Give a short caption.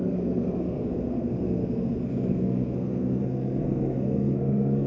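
Motorcycle engine running steadily while riding, with a steady rush of road noise under it.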